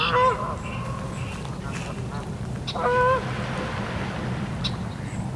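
Canada geese honking on the water: two clear honks, one right at the start and another about three seconds in, with fainter calls from the flock in between.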